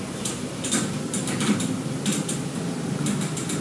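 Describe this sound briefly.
Irregular light clicks and knocks as a toddler handles laundry and the drum of a front-loading washing machine.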